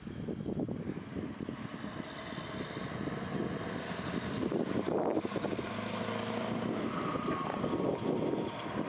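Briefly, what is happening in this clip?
Scania truck with a box trailer approaching and driving past.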